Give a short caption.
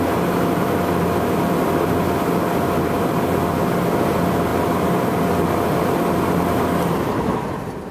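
Refrigeration condensing unit with a Tecumseh hermetic compressor, running R22, runs with a steady hum while pumping the system down.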